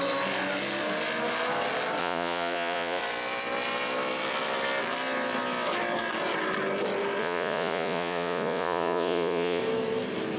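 Several classic superbike racing motorcycle engines revving hard as a pack races past, their overlapping pitches climbing under acceleration and dropping back as they shift and brake for the corners.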